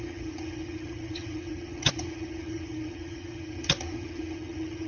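Computer mouse clicking as attributes are selected in a list: two sharp clicks about two seconds apart, each a pair of close clicks, with a few fainter clicks between, over a steady low hum.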